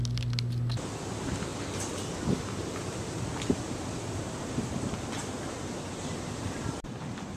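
A few sharp clicks as a cat claws and bites a sisal scratching post, over a low steady hum. About a second in, this gives way to a steady outdoor hiss with scattered soft taps, which drops a little near the end.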